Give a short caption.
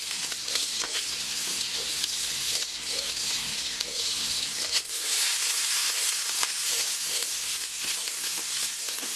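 Hot ghee sizzling on an iron tawa as ginger-garlic paste and chopped onions fry.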